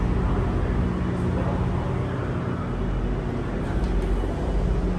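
Steady low rumble and hum of train-station ambience, as of ventilation or idling train machinery, with a few faint ticks.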